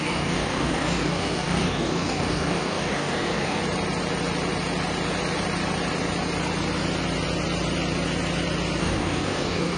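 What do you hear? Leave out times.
Small rice milling machine running steadily under its 6.5 hp engine, hulling and polishing paddy into milled rice.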